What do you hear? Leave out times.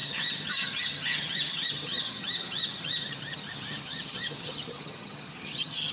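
Birds calling outdoors.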